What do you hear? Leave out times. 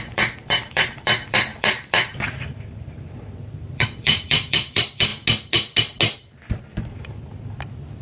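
Claw hammer tapping the hammer pin through an AR-15 lower receiver and fire-control hammer.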